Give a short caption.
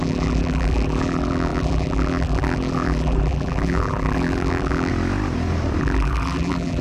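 Yamaha YFZ450R ATV's single-cylinder four-stroke engine racing.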